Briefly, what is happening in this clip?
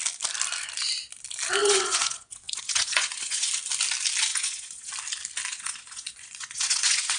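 Crinkly plastic and cellophane packaging being handled, a continuous crackling rustle.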